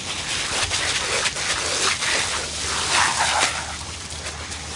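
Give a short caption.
Water spray hissing and spattering onto wet paving: a steady hiss broken by irregular splashes.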